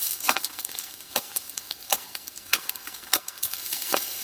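Axe hewing a wooden spoon blank held upright on a chopping stump: about ten sharp chopping strikes of wood at an uneven pace.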